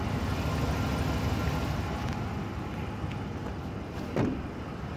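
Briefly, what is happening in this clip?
A steady low vehicle hum, with several sharp clicks from the pickup truck's door latches and handles as its doors are opened.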